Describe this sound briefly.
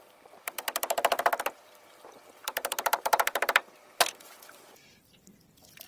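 A mallet striking green crabs caught in a trammel net.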